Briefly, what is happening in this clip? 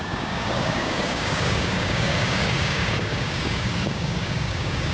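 Airbus A330-300 jet engines spooling up to takeoff thrust.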